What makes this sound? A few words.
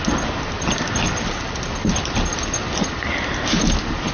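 cat toy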